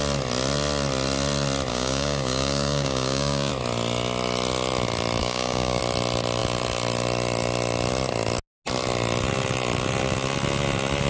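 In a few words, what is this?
model engine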